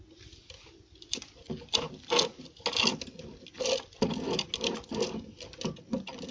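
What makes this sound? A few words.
tapping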